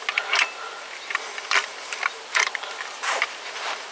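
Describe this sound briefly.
Scattered sharp metal clicks and knocks from a 12-gauge shotgun being handled as a brass shell is loaded and the action is closed. A few of the knocks are louder. No shot is fired: the shell's modified 209 primer has a rim that stands proud, which keeps the gun from locking.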